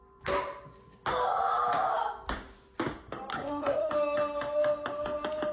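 A ping pong ball dropped down the stairs: a few knocks, then a quick run of light bounces on a hardwood floor, about five a second, that stops shortly before the end.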